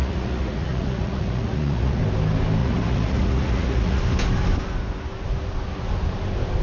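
Low rumble of wind buffeting a roof-mounted camera's microphone, mixed with the steady running of the vehicle and surrounding traffic. There is a brief sharp click about four seconds in.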